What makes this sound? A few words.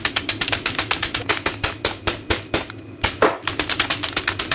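chip bag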